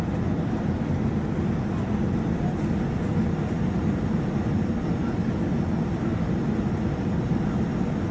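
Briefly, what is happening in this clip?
Steady cabin noise of an Airbus A321-211 on approach, heard from a seat over the wing: the even rumble of its CFM56 engines and airflow on the fuselage, with no change in pitch or level.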